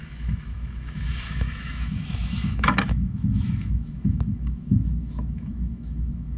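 Handling noise from a handheld camera: a low rumble with irregular bumps, a brief rustle, and a sharp click about three seconds in.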